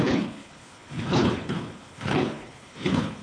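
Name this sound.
hairbrush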